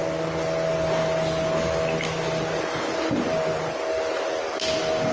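Steady background hum with faint sounds of a marker being drawn on a whiteboard, and a single sharp click near the end.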